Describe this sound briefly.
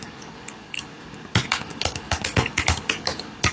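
Typing on a computer keyboard.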